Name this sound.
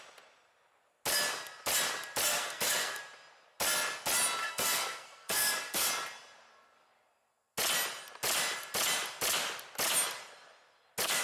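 rifle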